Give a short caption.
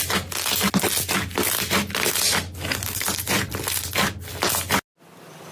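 Slime worked by hand, in short clips one after another: sticky clicks and tearing as fluffy slime is pulled apart.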